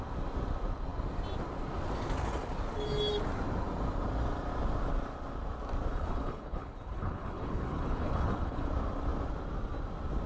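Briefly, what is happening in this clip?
Road traffic and engine noise heard from a motorbike on the move, with a heavy, uneven low rumble throughout.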